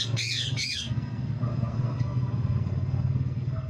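Indian ringneck parakeet giving three loud, harsh squawks in quick succession in the first second, each sweeping up and then down in pitch.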